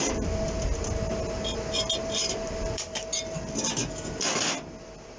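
Stick welder's arc crackling and spitting briefly as a tack weld is run, stopping about two and a half seconds in. Then a few metal clicks and one sharp clack as the electrode holder and rod are handled.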